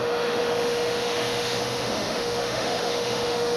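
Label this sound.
vacuum cleaner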